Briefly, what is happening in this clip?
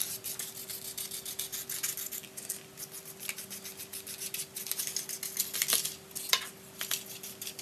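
Paintbrush scrubbing and dabbing paint onto a cardboard egg carton, with light scratchy strokes and small taps and clicks.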